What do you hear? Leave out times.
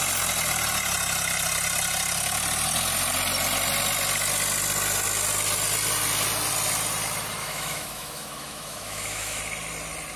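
Swaraj 744 FE tractor's three-cylinder diesel engine running under load as it pulls a fully loaded trolley away.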